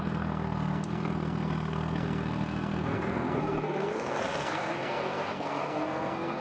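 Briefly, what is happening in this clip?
Car engine running at a steady pitch.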